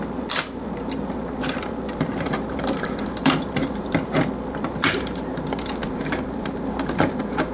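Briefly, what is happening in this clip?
Hard plastic parts of a Transformers Long Haul action figure clicking and knocking as it is handled and repositioned: a few scattered sharp clicks.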